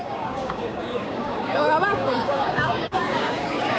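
Several voices talking and chattering over one another in a large room, with a sudden brief dropout about three seconds in.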